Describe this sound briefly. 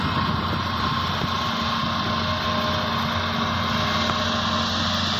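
Diesel engines of hydraulic excavators running steadily while digging sand and loading a dump truck.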